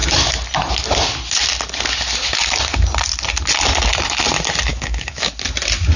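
Crinkling and tearing of a plastic trading-card pack wrapper as it is opened and handled, dense crackles that die away near the end.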